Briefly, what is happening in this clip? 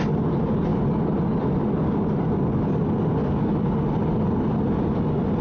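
Steady cabin noise of an Airbus A320 in flight: the hum of the jet engines and the rush of air over the fuselage, heard from a window seat as the airliner descends through cloud.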